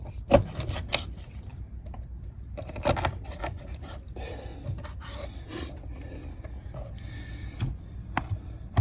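Knife cutting a carp crosswise into thin steaks: a handful of sharp knocks spread through it, with scraping and cutting noise between.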